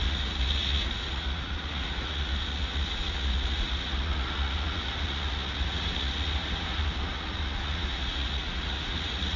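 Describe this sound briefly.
Wind rushing over the microphone of a skydiver's head-mounted camera during descent under an open parachute: a steady, even rushing noise with a deep rumble.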